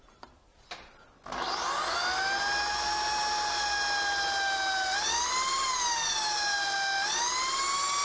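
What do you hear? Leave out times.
Electric drill with a small bit drilling a pilot hole through a metal rack panel at a centre-punched mark.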